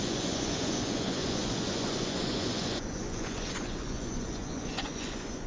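Backpacking canister stove burning with a steady roar; its hiss drops a little about two and a half seconds in. Twice near the end, a short crunch as a pot scoops up snow to melt.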